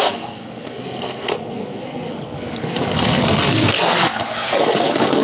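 Skateboard wheels rolling over rough concrete paving, a steady rumbling scrape that gets louder about two and a half seconds in, with a couple of knocks early on as the wheels cross joints.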